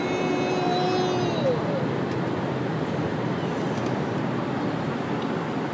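Steady rushing noise of an airliner cabin in flight. Near the start a short held vocal sound from the toddler rises above it and falls in pitch as it ends.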